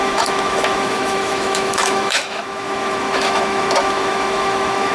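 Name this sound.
oscilloscope probe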